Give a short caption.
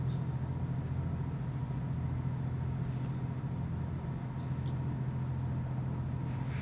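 Harbourside city ambience: a steady low mechanical hum with the sound of vehicles, a faint steady high tone above it, and scattered light ticks and clicks.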